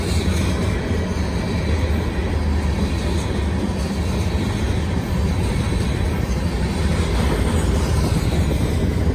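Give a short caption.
Aggregate gondola cars of a freight rock train rolling past: a steady low rumble of steel wheels on rail, with faint high wheel squeals now and then.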